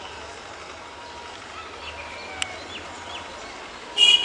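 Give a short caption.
Electric locomotive horn heard from an approaching train.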